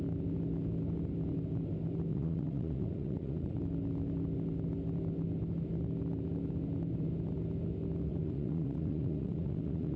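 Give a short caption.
Boeing 747-400's General Electric CF6 turbofan engines at climb power, heard inside the cabin near the wing. The drone is loud and steady, with a few steady humming tones in it.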